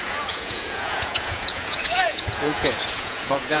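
Basketball being dribbled on a hardwood court, with a few separate thuds over the steady noise of an arena crowd.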